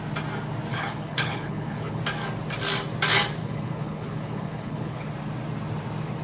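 Wooden slotted spatula scraping and rubbing butter across a nonstick grill pan in short strokes, with a couple of louder scrapes a little past halfway. A steady low hum runs underneath.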